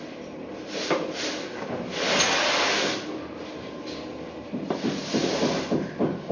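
Building and plumbing work: a string of knocks and clatters, with two longer noisy bursts of about a second each, the first about two seconds in and the second about four and a half seconds in.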